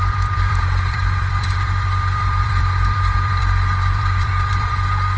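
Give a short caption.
A steady low mechanical drone, with a thin steady high tone above it and a few faint ticks.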